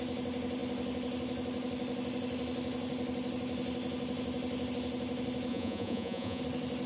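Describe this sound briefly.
Motor-driven car-wash machine (pump or compressor feeding the wash and foam lances) running with a steady hum and a fast, even pulse.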